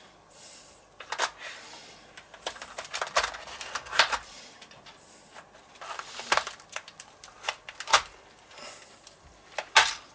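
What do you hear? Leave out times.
Metal scraper pushed across the bottom of a stainless steel pan, scraping up a sheet of frozen ice cream base and rolling it into ice cream rolls. Irregular sharp clicks and taps of the blade on the pan.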